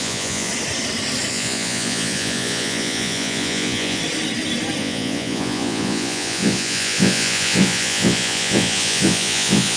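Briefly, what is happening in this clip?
GWR tank steam locomotive hissing steam while standing.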